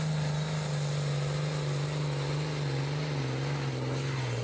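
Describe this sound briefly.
Turbocharged diesel engine of a Pro Stock pulling tractor running flat out under load as it drags the weight sled, its pitch slowly falling as the sled bogs it down.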